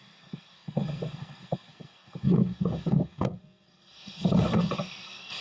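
A paddle knocking and clattering against a plastic fishing kayak in several clusters of thumps as it is laid down across the boat. A steady hiss comes in about three and a half seconds in and grows brighter near the end.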